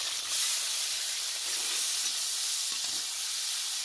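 Country chicken pieces frying in hot sesame oil: a loud, steady sizzle.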